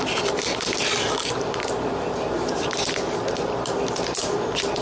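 Wrapper of a Cadbury Dairy Milk bar crinkling and crackling in irregular sharp clicks as it is picked and peeled open by hand.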